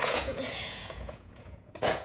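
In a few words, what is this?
toy gun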